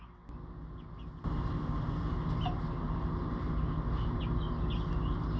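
Short high bird chirps, many in quick succession, over a steady low rumble that starts abruptly about a second in.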